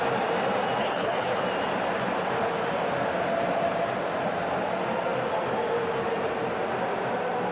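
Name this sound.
crowd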